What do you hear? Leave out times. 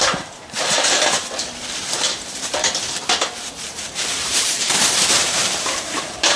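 Pine cones and twigs being tipped from a rustling bag into a metal fire stand, knocking and clattering against the steel, with a few sharp clicks.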